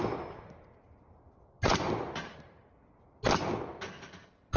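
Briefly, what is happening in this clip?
Stoeger STR-9 9mm striker-fired pistol fired at a slow, aimed pace.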